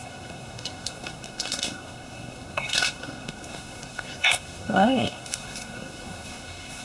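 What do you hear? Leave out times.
A Siamese-type cat purring faintly while being stroked.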